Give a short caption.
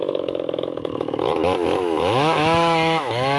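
Two-stroke chainsaw cutting sengon logs, the engine revving up and falling back again and again as the throttle is squeezed and eased, with a few brief spells of lower engine speed between cuts.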